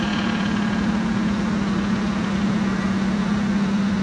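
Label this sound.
engine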